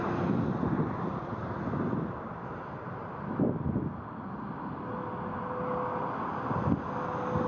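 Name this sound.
jet airliner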